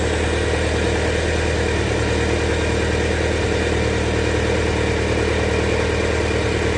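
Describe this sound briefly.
Land Rover Freelander's 1.8 K-series four-cylinder petrol engine idling steadily. It has a lumpy idle, which the technician suspects comes from a faulty camshaft position sensor (fault code P0340).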